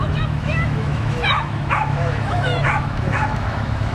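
A small dog yipping and barking in quick, short, high-pitched calls over a steady low hum.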